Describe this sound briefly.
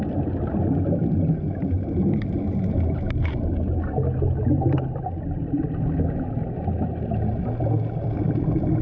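Muffled underwater rumble with the gurgling of scuba divers' exhaled bubbles, heard from a camera underwater. A few faint clicks are scattered through it.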